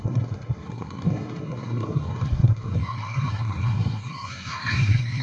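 Wind buffeting an action camera's microphone and water against a kayak hull, a steady low rumble. From about halfway through come several high whines that rise and fall.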